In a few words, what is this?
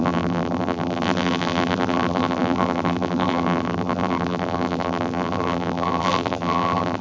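reversing alarm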